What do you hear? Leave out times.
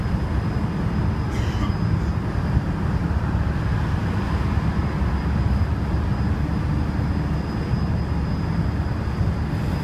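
Cabin noise on the upper deck of a Wright StreetDeck double-decker bus cruising at motorway speed: a steady low drone of engine, drivetrain and tyre noise, with a faint high whine.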